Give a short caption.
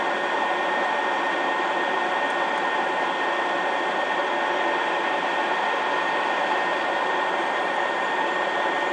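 Eclipse 500 very light jet's twin Pratt & Whitney PW610F turbofans running at taxi power, heard from inside the aircraft: a steady rush with a high, even whine.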